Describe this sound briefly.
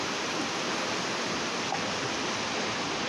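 Steady rushing of a fast-flowing river.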